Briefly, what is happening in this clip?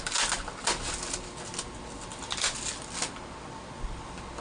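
A trading card box is handled and a foil-wrapped card pack torn open, giving faint, scattered clicks and crinkles of cardboard and foil.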